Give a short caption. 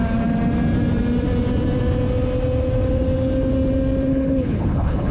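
Vortex VLR 100cc two-stroke kart engine heard onboard, climbing slowly in pitch at full throttle.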